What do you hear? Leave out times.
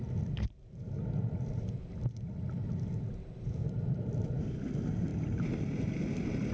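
Continuous low underwater rumble and water churn picked up by a camera in an underwater housing.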